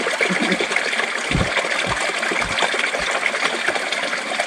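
Flowing water trickling and running steadily, with four low thumps about half a second apart from about one and a half seconds in.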